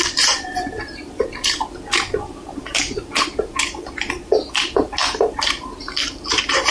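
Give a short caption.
Chewing and lip-smacking while eating rice and egg curry by hand: quick runs of soft, wet mouth clicks with short pauses between them.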